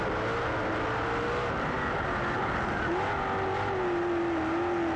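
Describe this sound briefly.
410 sprint car's V8 engine heard onboard while racing on a dirt oval, running hard the whole time, its pitch rising and falling again and again as the throttle comes on and off through the turns.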